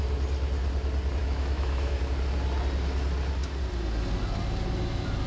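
Heavy diesel engines of asphalt paving equipment running steadily, a loud, deep, even rumble.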